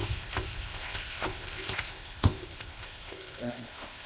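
Shrimp and squid sizzling in a nonstick wok while a wooden spatula stirs them, knocking and scraping against the pan about every half second in the first half. The liquid in the pan is being cooked off until it is dry.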